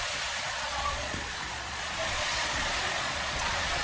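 Heavy rain pouring down in a steady hiss, with cars passing on the wet highway, their tyres spraying water.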